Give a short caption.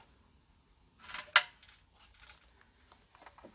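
Footsteps crunching and scuffing over broken rubble and debris, with scattered small clicks and knocks.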